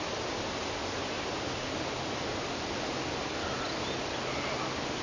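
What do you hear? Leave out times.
Steady rushing of flowing river water: an even hiss that does not change.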